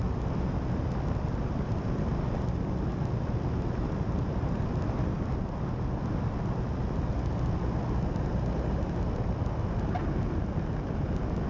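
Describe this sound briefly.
Cessna 152's Lycoming O-235 four-cylinder engine and propeller running steadily at low taxi power, with a deep rumble, heard through a camera mounted outside the cabin.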